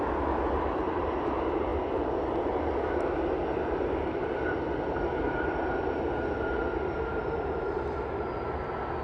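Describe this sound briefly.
Jet airliner engines running, a steady rushing noise with a faint whine.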